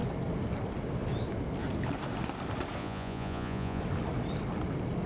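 Steady wind rumble on the microphone over moving water, with a few sharp splashes about one and a half to two and a half seconds in as mute swans chase each other beside the boat.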